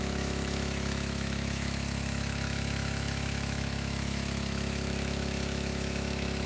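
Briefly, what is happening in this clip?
Motorboat engine running steadily at a constant pitch while the boat tows a raft.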